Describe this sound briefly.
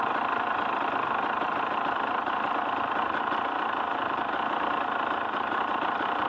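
Dirt bike engine running steadily at an unchanging pitch, without revving.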